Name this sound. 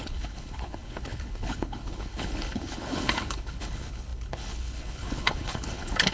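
handling noise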